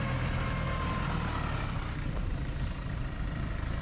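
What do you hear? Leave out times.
Several sharp metal clanks and knocks as the bale trailer's tongue is hitched to the tractor.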